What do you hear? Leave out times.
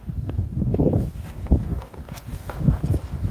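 Footsteps and shuffling on dry dirt ground: irregular low thuds with a few sharp clicks.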